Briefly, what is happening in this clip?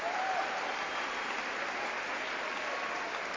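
A large audience applauding steadily, with a few faint voices calling out over the clapping.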